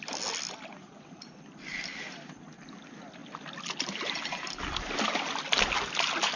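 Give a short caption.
Spinning fishing reel being cranked.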